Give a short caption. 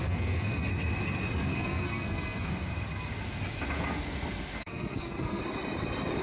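Electric trams running on street track: a steady low rumble of wheels on rail with the whine of the traction motors.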